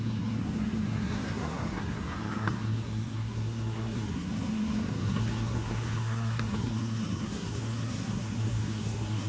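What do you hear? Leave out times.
Riding lawn mower engines running steadily while mowing grass, the drone swelling and fading as a mower passes closer and farther away.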